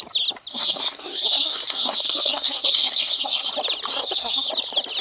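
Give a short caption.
A brood of young chicks peeping without pause, many short high chirps overlapping.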